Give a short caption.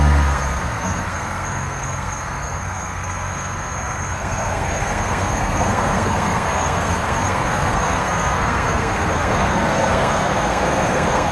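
Crickets chirping in a steady, rapid pulsing trill over a broad background hiss that swells and fades.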